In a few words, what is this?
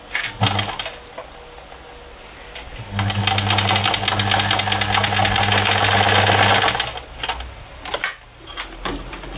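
sewing machine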